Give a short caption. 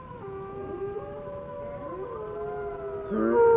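Arctic wolf howling: a loud, long howl jumps up in pitch.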